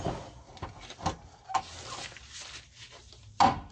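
Long flathead screwdriver prying and tapping at a brittle plastic push-through retainer on the truck's steel frame. Light scraping clicks, then a quick run of sharp metallic knocks near the end, three strong and two lighter.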